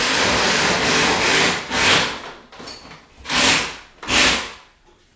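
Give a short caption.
Hard scraping and rubbing noise.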